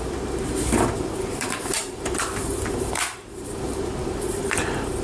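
Battery pressed into a Nokia XL and its plastic back cover clipped back on: a string of small plastic clicks and snaps, the sharpest about three seconds in.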